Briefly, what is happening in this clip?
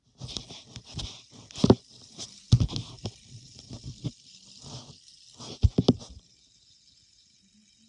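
Close handling noise: irregular knocks, scrapes and rubbing as a fidget spinner is fumbled in the hand.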